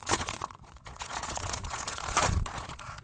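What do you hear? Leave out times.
Plastic packaging bag crinkling and rustling as it is handled and unwrapped by hand.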